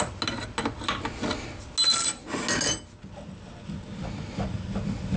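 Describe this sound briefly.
Metal clicks, scrapes and clinks from a hand-held die in its die stock being worked onto a small brass fitting in a lathe chuck.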